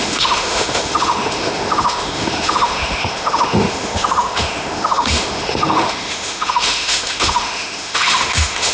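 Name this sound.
animal call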